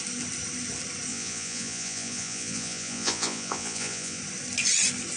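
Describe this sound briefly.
A metal spoon stirring and scraping through melted butter and a white dairy mix in a nonstick pan on the stove, with sizzling in the hot butter.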